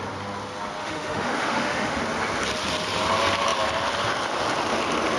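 Model train running on the layout's track: a steady rumble of wheels on rails with a faint wavering motor whine, growing louder from about half a second in as it approaches.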